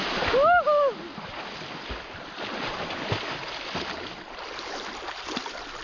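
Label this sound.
water splashing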